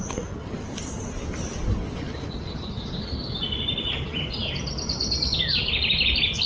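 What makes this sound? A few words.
bird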